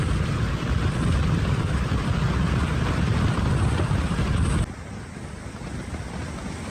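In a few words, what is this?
car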